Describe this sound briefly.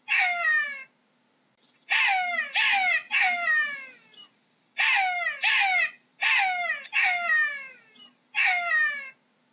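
Jackal yelping.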